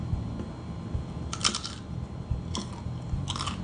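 Crunching and chewing of fried chicken-skin chicharon coated in coconut flour, with a few short crisp crunches: the skin is fried crisp.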